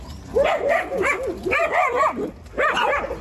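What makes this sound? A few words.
dog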